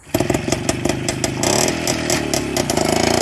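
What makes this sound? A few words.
motorcycle engine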